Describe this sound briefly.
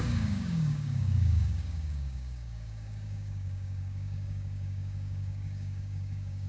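2014 Jeep Grand Cherokee SRT's 6.4-litre HEMI V8 through a Magnaflow stainless steel exhaust. It runs steadily from inside the cabin.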